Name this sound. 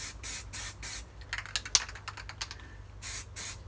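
spray can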